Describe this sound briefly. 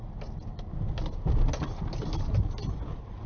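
Inside a car driving slowly along a muddy, rutted dirt track: a steady low rumble of engine and tyres.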